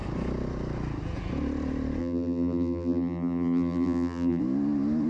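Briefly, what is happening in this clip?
KTM dirt bike engine under way, revving up and easing off over and over as the rider works the throttle and shifts.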